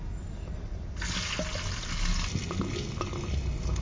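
Chopped onions dropped into hot oil in a clay handi: the oil breaks into a sizzle about a second in and keeps sizzling, with scattered crackles.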